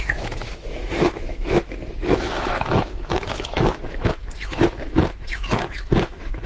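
Close-miked crunching of matcha-flavoured ice being bitten and chewed: a quick, even run of crisp crunches, about two or three a second.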